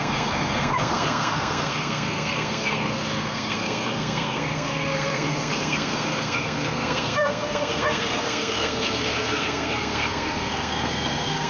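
Electric motor and gearbox of a Traxxas TRX-4 Sport RC crawler whining steadily as it crawls over rocks, the pitch drifting with the throttle. A short animal call cuts in about seven and a half seconds in.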